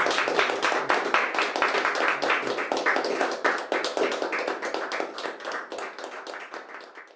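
Audience applause after a solo piano performance, many hands clapping fast and dense, slowly dying down and then cut off suddenly near the end.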